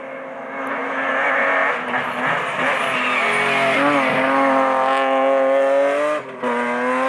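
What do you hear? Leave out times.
BMW E36 3 Series rally car's engine running hard through a hairpin.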